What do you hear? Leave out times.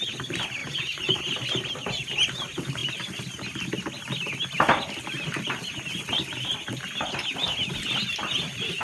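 A crowd of Khaki Campbell ducklings peeping without a break in a dense, high-pitched chorus over a faint low hum.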